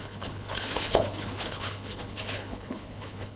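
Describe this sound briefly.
Thin card being folded and pinched together by hand into a box.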